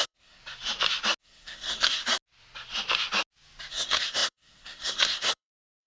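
Computer mouse scroll wheel being rolled in six short flicks, about one a second, each a quick run of ratchet ticks as the page scrolls down.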